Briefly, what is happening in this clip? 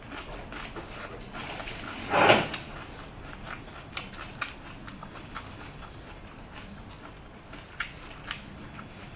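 Close-up eating sounds: chewing fried noodles with bean sprouts and crisp crunching bites of raw leafy greens, the crunches coming in short clusters.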